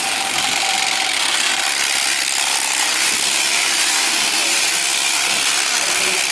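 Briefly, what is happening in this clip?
Electric alpaca-shearing handpiece running steadily as it clips through dense black alpaca fleece.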